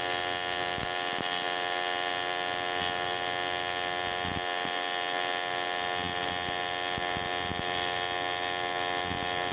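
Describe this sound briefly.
AC TIG welding arc on aluminum, a steady high buzz with scattered crackles.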